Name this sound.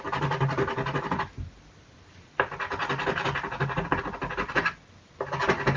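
scratch-off ticket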